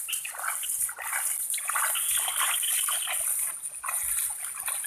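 Wading through shallow water in a flooded rice paddy: irregular sloshing and splashing steps among the rice plants.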